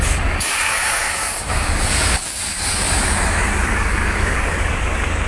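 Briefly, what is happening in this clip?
Heavy trucks running with a steady low rumble.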